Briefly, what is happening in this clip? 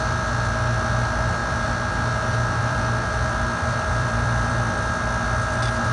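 A steady electrical-sounding hum with a low hiss underneath, unchanging throughout; the hand-threading of the bolt makes no distinct sound.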